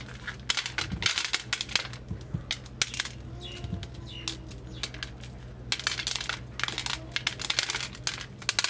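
Maize kernels being shelled off the cob by hand: bursts of rapid dry crackling as the thumbs push rows of kernels loose, with kernels clicking into a steel plate. Quieter for a couple of seconds around the middle.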